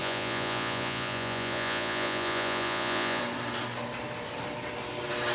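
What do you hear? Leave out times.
Overhead Door model 100A garage door opener running the door down: a steady motor hum with several tones, the unit vibrating hard.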